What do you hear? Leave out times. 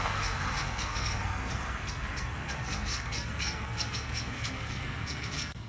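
Bachmann OO-gauge class 411 4-CEP model electric train running on garden railway track.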